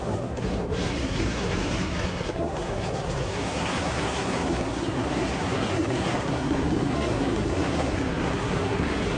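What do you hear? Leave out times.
Steady, loud wind rush and buffeting on a camera's microphone carried through the air in wingsuit flight.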